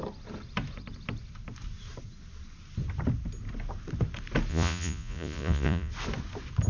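Knocks, scrapes and thumps of a plastic fishing kayak being pushed off a grassy lake bank and climbed into, coming thicker about halfway through, with the loudest thump a little after five seconds in.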